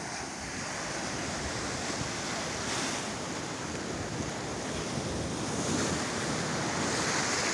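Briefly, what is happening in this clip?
Ocean waves breaking and foaming up a sandy beach. The rushing surf rises and falls as each breaker comes in.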